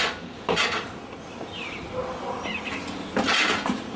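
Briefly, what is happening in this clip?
A run of sharp bangs and clatters as metal patio furniture is knocked about.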